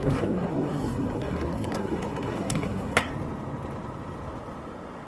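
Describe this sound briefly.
Steady road and engine noise heard from inside a Mercedes-Benz car's cabin while it is driven, with a couple of faint clicks.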